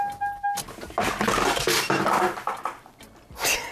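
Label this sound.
car chime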